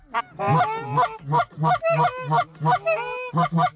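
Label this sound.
goose call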